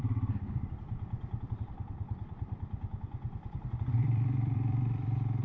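Royal Enfield Himalayan's single-cylinder engine running at low speed with a pulsing beat, then a louder, steadier note from about three and a half seconds in.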